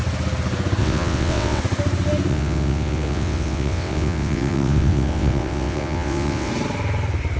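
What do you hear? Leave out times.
A motorcycle engine running steadily at low speed, with distant voices now and then.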